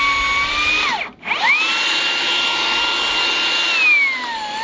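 HiKOKI cordless rebar bender-cutter's electric motor and gear drive whining at a high, steady pitch. It stops about a second in, starts again half a second later, and sags in pitch near the end before stopping.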